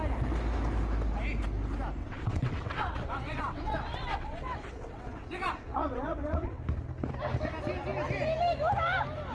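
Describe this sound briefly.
Distant shouts and calls of players during an outdoor football game, with scattered sharp knocks.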